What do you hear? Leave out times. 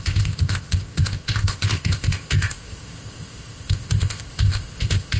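Keys clicking fast on a Keychron K3 low-profile mechanical keyboard fitted with black linear switches, typed in quick runs.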